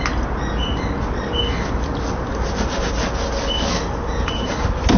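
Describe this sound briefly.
A rag rubbing and wiping over a rubber car tyre's tread around a silicone-sealed nail puncture.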